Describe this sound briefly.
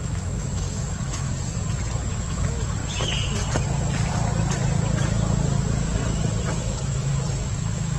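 Tropical forest ambience: a steady high-pitched insect drone over a low hum.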